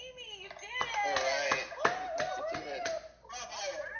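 Several voices exclaiming, with a quick run of hand claps through the middle.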